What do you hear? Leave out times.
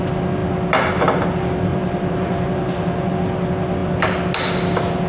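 UV flatbed printer with a rotary bottle attachment running with a steady hum from its fans and motors.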